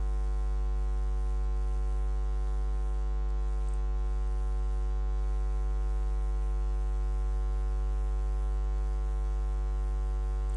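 Steady electrical mains hum: a constant low drone with a ladder of overtones above it, unchanging throughout.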